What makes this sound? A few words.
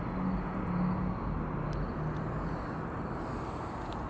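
outdoor ambience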